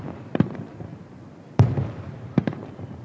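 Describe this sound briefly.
Aerial fireworks shells bursting about a kilometre away: an irregular string of sharp booms, each trailing off in a rolling echo.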